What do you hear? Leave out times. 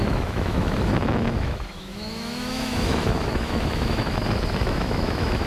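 3DR Iris+ quadcopter in flight, heard from its onboard camera: wind rushing across the microphone over the steady whine of its four brushless motors and propellers.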